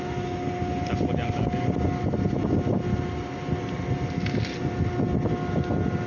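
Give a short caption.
A ship's machinery running steadily, giving a constant hum over wind noise on the microphone.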